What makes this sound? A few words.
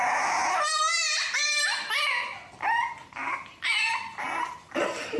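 dog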